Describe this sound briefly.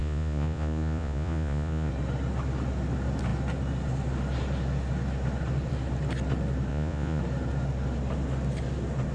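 Small ride-on park train running steadily, heard from on board: a constant low drone of its motor with running noise and a few faint clicks from the track.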